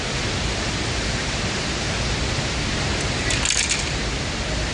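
Steady rush of flowing water, with a brief cluster of sharp clicks a little over three seconds in.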